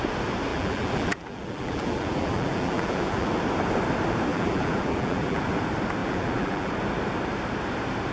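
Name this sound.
wind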